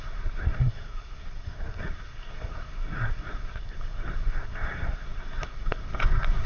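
Skis scraping and hissing over snow in repeated turns, under a gusty low rumble of wind on the microphone; louder scrapes and a few sharp clicks near the end.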